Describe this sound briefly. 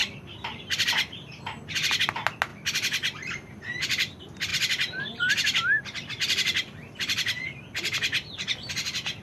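Mynas calling: harsh, rasping squawks repeated in quick succession, with a few short whistled notes mixed in.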